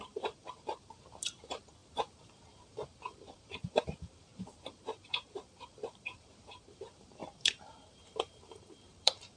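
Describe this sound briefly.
Close-miked chewing of fried chicken with sambal: a continuous, irregular run of soft wet mouth clicks and smacks, with now and then a louder bite.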